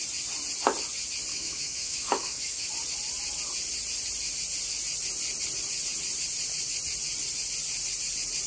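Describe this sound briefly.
Steady high-pitched chorus of crickets, with a few sharp knocks of a kitchen knife through vegetables onto a wooden cutting board.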